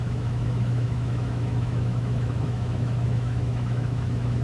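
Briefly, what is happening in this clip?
Room tone: a steady low hum under an even background hiss, with no distinct events.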